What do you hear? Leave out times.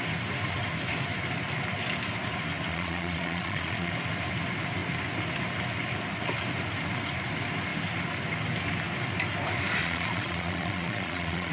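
Chicken in sweet-spicy soy sauce simmering in a wok on a gas stove: a steady hiss.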